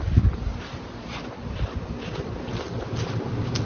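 Residential air-conditioning condenser units running with a low steady hum, mixed with wind rumbling on the microphone and a thump about half a second in.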